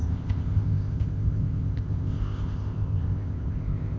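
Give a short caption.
Car driving along, heard from inside the cabin: a steady low engine and road rumble.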